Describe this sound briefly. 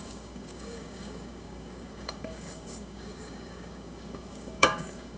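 A spatula knocking against an enamelware mixing bowl and metal bread-machine pan while sticky dough is scraped out.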